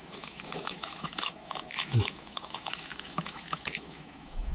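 Small clicks, ticks and one soft thump of hands working a soft-frog lure's hook free from a snakehead's eye, over a steady high-pitched hiss.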